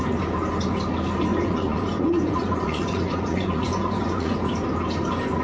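Water trickling and dripping steadily over a low hum, with one short low-pitched sound about two seconds in.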